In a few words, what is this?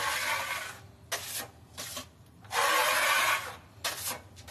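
putty knife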